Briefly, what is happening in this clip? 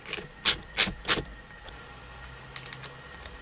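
Sharp metallic clicks from a ratchet wrench, socket and small steel parts being handled.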